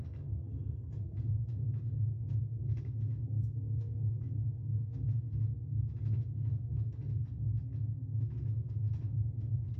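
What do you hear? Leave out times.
Steady low running rumble of a Zürich S-Bahn double-deck train, heard inside the control car's driver's cab as it rolls slowly along a station platform.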